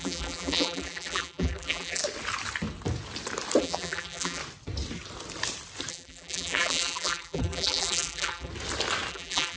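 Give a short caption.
A large mass of mixed slime being squeezed, stretched and folded by hand: sticky squishing with an irregular run of clicks and pops.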